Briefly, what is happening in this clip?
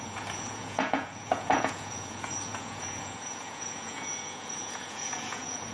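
Sharp metallic clicks of a folding multi-tool being handled and opened.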